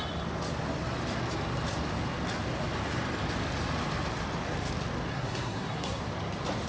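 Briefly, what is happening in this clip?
Steady road traffic noise.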